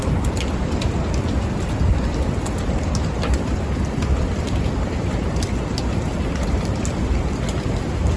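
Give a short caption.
Rain pattering steadily, with many small sharp ticks of drops hitting nearby surfaces.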